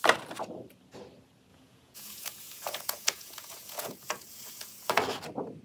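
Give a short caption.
Printing paper being peeled off an inked linoleum block, the tacky ink letting go in short crackles as the sheet rustles. Several separate pulls.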